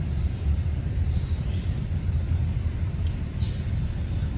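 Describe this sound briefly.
Steady low outdoor rumble, with a few faint high bird chirps now and then.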